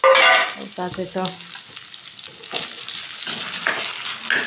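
Boiled potatoes and chickpeas frying in hot oil in a kadai: steady sizzling, with a loud burst near the start and a few sharp clicks in the second half.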